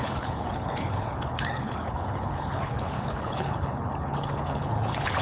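Lake water lapping and trickling steadily against the rocks of the shoreline.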